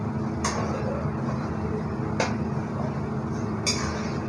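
A metal spoon clinks against an aluminium pan three times as a pot of simmering sambar is stirred, over a steady low hum.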